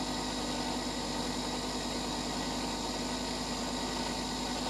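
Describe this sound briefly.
Bench grinder running with a steady electric hum while a twist drill bit is sharpened on its wheel.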